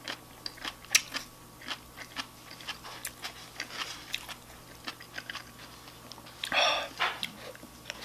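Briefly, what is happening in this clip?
A person chewing a mouthful of shrimp fried rice close to the microphone: soft wet mouth clicks and smacks throughout.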